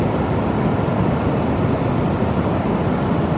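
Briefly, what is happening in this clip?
Steady rushing of river water, an even noise with no break.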